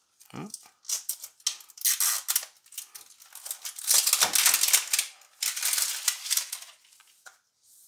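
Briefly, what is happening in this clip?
Plastic wrap being peeled off a Mini Brands capsule ball and crumpled, crackling in two long spells.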